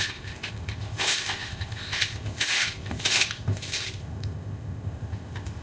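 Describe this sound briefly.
Small metal screws and nails clinking and rattling as a mini brush sweeps them into a plastic dustpan.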